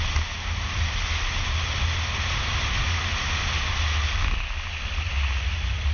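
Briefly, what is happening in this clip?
A Camaro Z28's LS1 V8 pulling hard under full throttle, heard from inside the car with wind and road noise. The revs climb to over 6000 rpm.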